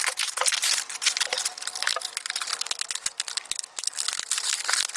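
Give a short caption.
Plastic packaging crinkling and crackling as a black plastic courier pouch is opened and the plastic wrapping around the item inside is pulled apart by hand, a dense, irregular run of crackles.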